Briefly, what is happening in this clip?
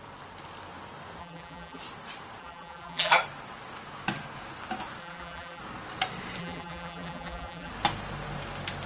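Beaten egg with a slice of bread frying in oil in a frying pan: a faint, steady sizzle with scattered sharp clicks and pops.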